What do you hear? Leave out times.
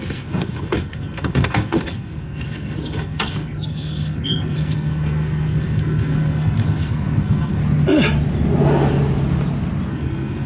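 Scattered clicks and knocks of hand work on the plastic liner and fasteners under a car's front bumper.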